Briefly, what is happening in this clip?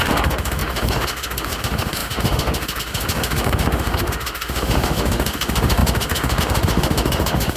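Mountain bike rolling downhill over a rough dirt and gravel track: the knobbly tyres crunching and the bike clattering and rattling over the bumps, mixed with wind rushing on the camera microphone.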